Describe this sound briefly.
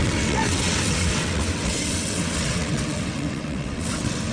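Freight train's covered hopper cars rolling past on the rails.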